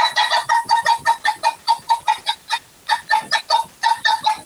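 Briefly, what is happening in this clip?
Pileated woodpecker calling.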